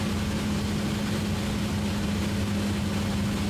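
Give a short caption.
Cessna 172's piston engine and propeller running steadily in flight, heard inside the cabin: an unchanging low hum over a constant rush of air.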